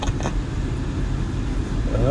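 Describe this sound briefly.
Low steady rumble of a moving car heard from inside the cabin.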